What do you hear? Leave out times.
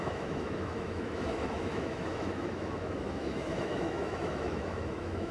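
Amtrak passenger train passing at speed.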